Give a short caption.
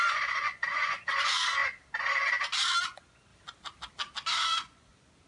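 Decoy junglefowl rooster in a bait trap calling.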